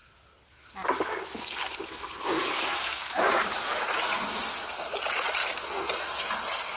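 Bare feet wading through shallow muddy water, sloshing and splashing with each step; it starts about half a second in, with a few sharper splashes along the way.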